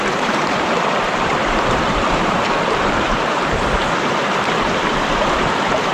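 Small creek flowing: a steady rush of moving water.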